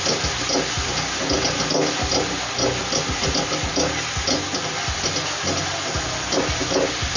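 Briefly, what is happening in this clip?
A spoon stirring and scraping onion and capsicum around a metal kadhai, with irregular scraping strokes over a steady frying sizzle.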